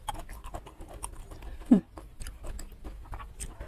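Close-miked eating by hand: small wet clicks and ticks of chewing and of fingers picking at fried salted fish and rice. About halfway through comes one short, louder low sound that drops in pitch.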